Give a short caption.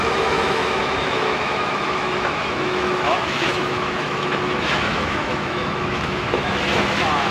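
Demolition excavator working a crushing grab on a brick and concrete building: a steady diesel engine and hydraulic hum with whining tones, broken by scattered sharp cracks and knocks of masonry being broken and falling.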